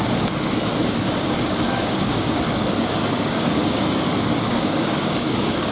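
Steady, loud noise inside a car driving through heavy rain: rain on the roof and windshield mixed with tyres on the wet road.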